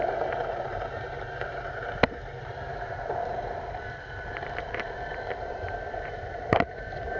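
Underwater ambience picked up by a submerged camera: a steady muffled drone with faint steady tones over it, broken by two sharp knocks, about two seconds in and near the end.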